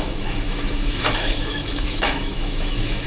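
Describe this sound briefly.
Hands rolling and pressing soft dough on a plastic cutting board: scattered light taps and clicks over a low steady hum.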